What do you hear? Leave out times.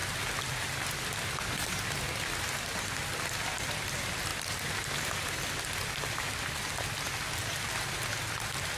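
Steady rainfall, an even hiss scattered with sharp ticks of individual drops.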